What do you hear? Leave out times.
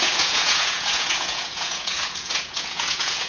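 Parchment paper crinkling and crackling as it is pressed and folded into a baking pan.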